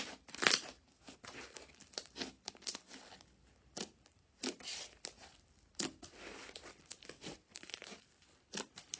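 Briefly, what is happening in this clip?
Fluffy slime being stretched, folded and squeezed by hand: irregular clusters of sticky crackles and pops with brief pauses between handfuls.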